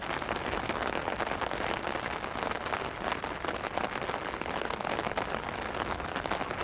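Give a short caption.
Steady rain falling, an even hiss made of many small drop ticks.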